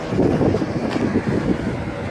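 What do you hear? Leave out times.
Lasko Weather Shield box fan running on its high setting.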